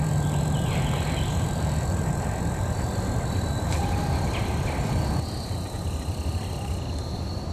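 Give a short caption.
A steady, high-pitched insect chorus.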